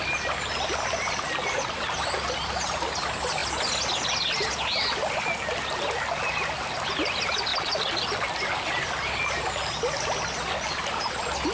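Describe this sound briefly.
Steady babbling of a running stream.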